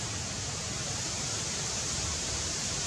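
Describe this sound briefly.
Steady hissing outdoor noise with a low, fluctuating rumble underneath, and only a few faint ticks.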